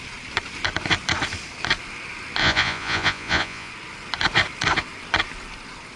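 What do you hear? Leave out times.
Bicycle ride heard muffled through an action camera's waterproof housing: steady road noise with bursts of irregular rattling clicks as the bike and handlebar-mounted camera jolt over the pavement.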